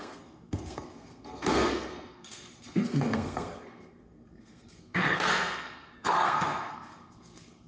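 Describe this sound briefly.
Scissors cutting tensioned plastic packing straps on a cardboard box: about five sharp snaps and slaps as the straps give way and spring loose against the box and floor, each fading off quickly.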